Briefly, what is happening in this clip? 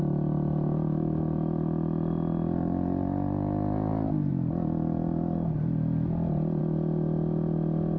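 Honda CBR125R single-cylinder four-stroke engine running under way.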